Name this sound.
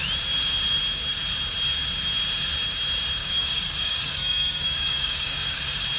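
dental drill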